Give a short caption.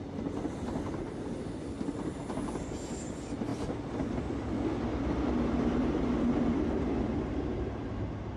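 High Speed Train with Class 43 diesel power cars passing through a station on a curve.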